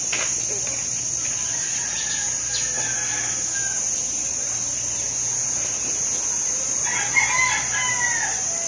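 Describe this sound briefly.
Rooster crowing.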